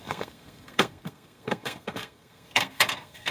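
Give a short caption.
A portable gas stove being handled and set up on a table.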